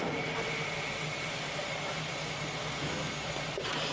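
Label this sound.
steam locomotive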